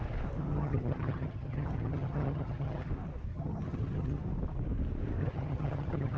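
Wind buffeting an action camera's microphone as a mountain bike descends a dirt trail at speed, over the steady rumble and crackle of tyres rolling on packed dirt and gravel.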